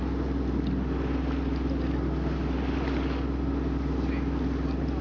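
Boat engine running steadily, a low, even hum.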